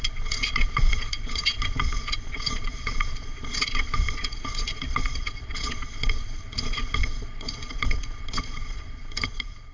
berlin, ohlauer str., waschsalon - normal washing program
normal washing operation, contact mic recording
Berlin, Germany